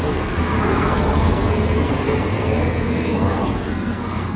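A steady low rumble with no sharp bangs, with children's voices faint behind it.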